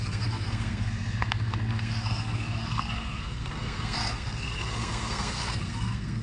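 Electric motor of a Losi Promoto-MX RC motorcycle whining faintly at a distance, rising and falling in pitch as it is throttled around a dirt track, over a steady low hum.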